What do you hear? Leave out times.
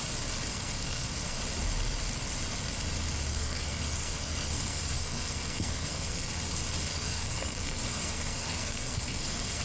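Hamburger patties sizzling on a propane flat-top griddle: a steady frying hiss with a few faint clicks.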